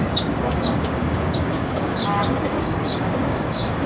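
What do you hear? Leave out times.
Steady noise of busy city street traffic.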